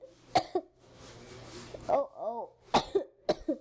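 A person coughing harshly several times, in two clusters, with a short pitched groan between them.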